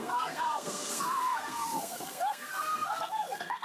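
Riders' voices in short rising and falling cries over splashing, sloshing water as a Splash Mountain log-flume boat runs down the Slippin' Falls drop. The sound falls away abruptly at the very end.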